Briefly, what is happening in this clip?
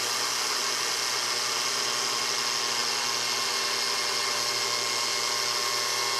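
Cordless angle grinder with a cutoff wheel running steadily under load, cutting through the head of a stainless steel bolt whose galled threads have seized it fast. A steady high whine with a grinding hiss.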